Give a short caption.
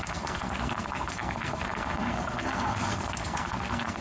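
Doenjang jjigae with tofu and river snails boiling hard in a pot.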